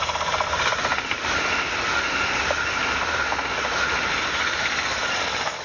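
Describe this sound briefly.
Multi-car electric passenger train passing at speed.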